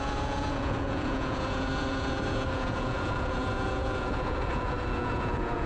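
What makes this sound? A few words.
electric motorbike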